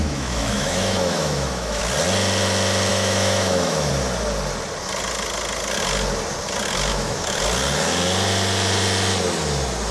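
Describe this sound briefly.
Volkswagen Golf Plus BlueMotion's 1.9-litre TDI four-cylinder diesel engine being revved while standing still. It is blipped up and back down over and over.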